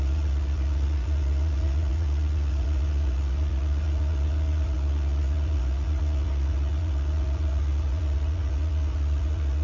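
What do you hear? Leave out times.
BMW E38 740i's V8 idling steadily just after a cold start: an even, low exhaust hum with no misses or changes in speed.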